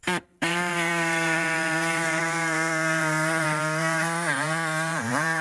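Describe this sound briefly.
Small cordless reciprocating saw cutting through the plastic bottom of a blower motor housing.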